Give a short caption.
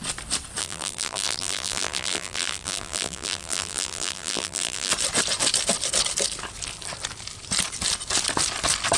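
Knife scraping the scales off a large fish.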